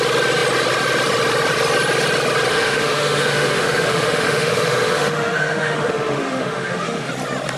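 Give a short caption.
A road roller's engine running steadily as it compacts fresh asphalt.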